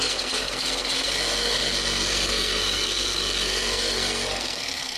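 Electric motor and gear drive of a LiteHawk Sprint two-wheel-drive RC short-course truck running flat out with the rear wheels spinning in the air: a loud, steady whir that flutters in the first second, then holds and eases off a little toward the end.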